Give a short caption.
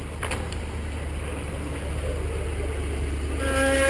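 Mountain bike rolling over sandstone slickrock.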